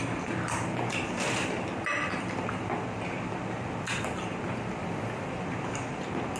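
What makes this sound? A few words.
spoon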